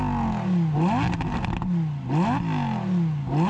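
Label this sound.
car exhaust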